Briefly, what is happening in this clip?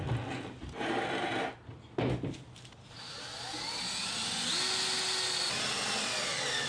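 Knocks and clatter of a wooden table frame being handled and turned over on sawhorses.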